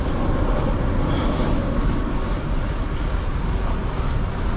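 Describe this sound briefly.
Bicycle ride: wind rushing over the microphone and tyres rumbling on the trail.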